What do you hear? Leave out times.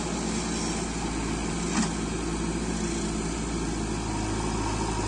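Diesel engines of a JCB 3DX backhoe loader and a Massey Ferguson tractor running steadily while the backhoe digs and loads soil, with a few light knocks.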